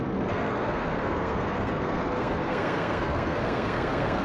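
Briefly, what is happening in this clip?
Heavy wind buffeting on an EKEN H9R action camera's built-in microphone while riding a scooter at road speed: a loud, continuous rushing noise, strongest in the low end, that drowns out everything else.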